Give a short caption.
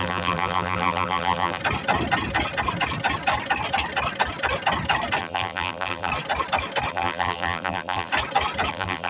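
A small fishing boat's engine running under way at trolling speed, with a rapid, even chugging.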